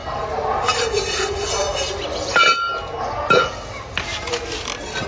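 Hand brush scrubbing a freshly cast brass hookah base, a steady scratchy rasp, then two sharp metallic clinks about a second apart in which the brass rings briefly, followed by a couple of lighter clicks.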